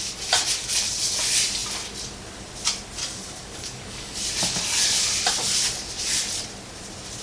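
Hands rubbing salt and pepper into a raw boneless leg of lamb in a roasting pan: a soft swishing that swells and fades, with a few light clicks, over a low steady hum.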